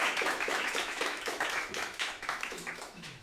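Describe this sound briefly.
A small group applauding, with a few voices over the clapping.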